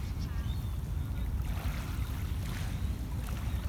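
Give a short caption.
Small waves lapping on a pebble lakeshore over a steady low rumble.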